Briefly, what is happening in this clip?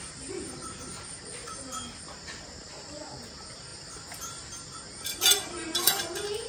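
Steady high-pitched insect chirring in the background.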